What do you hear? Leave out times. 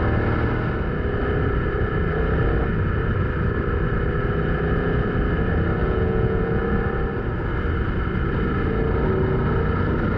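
BMW GS adventure motorcycle's boxer-twin engine running at steady road speed, its note rising and falling slightly through the bends. Heavy wind rush on the helmet-mounted microphone runs under it.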